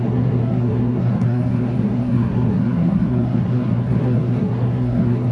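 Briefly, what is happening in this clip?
John Deere 70 Series combine engine running steadily at high idle, heard from inside the cab as an even, unchanging hum with a low drone.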